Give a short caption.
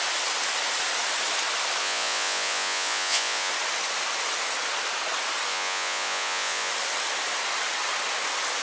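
Mountain stream water rushing steadily over a shallow riffle.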